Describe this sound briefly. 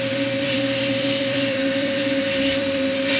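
Abrasive blast cabinet in use.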